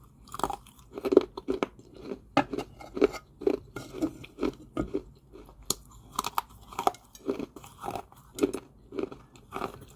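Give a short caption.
Dry white clay balls (Georgia White kaolin) being bitten and chewed, an irregular run of sharp crunches.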